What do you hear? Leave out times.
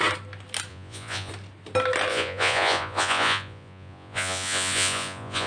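Scissors snipping open foil-lined jelly powder sachets, the packets crinkling and rustling as they are handled.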